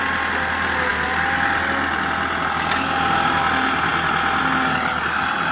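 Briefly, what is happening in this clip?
Massey Ferguson 385 tractor's four-cylinder diesel engine running steadily while the tractor blades soil across the field.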